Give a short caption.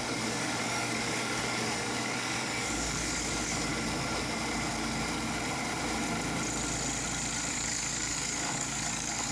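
Milling machine running.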